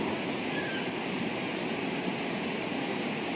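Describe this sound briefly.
Rushing river rapids pouring over rocks: a steady, unbroken roar of water.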